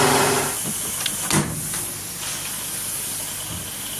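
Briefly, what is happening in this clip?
Sandblast cabinet in use.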